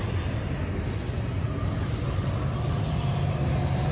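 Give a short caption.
Union Pacific double-stack intermodal freight train passing at speed: a steady rush of wheels on rail.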